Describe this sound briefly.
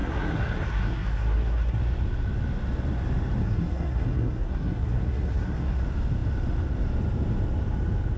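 Car driving at low speed: a steady low rumble of engine and tyre noise.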